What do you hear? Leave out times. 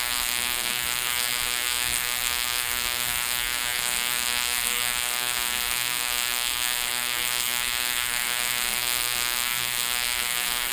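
Steady, faint drone of a 1955 Cessna 180's piston engine and propeller, made of many even tones. It holds constant, with no change in pitch or level.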